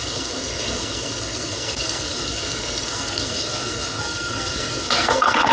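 Floured deer backstrap frying in a skillet, a steady sizzle, with a few sharp knocks near the end.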